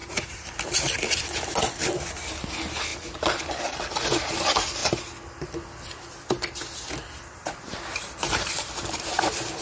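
Cardboard and paperboard boxes being handled: a small paperboard product box is lifted out of a shipping box and its flap opened. It sounds as scattered taps, scrapes and knocks, the sharpest about one and a half seconds in.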